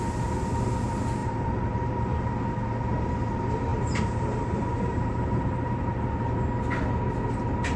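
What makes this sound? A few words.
bus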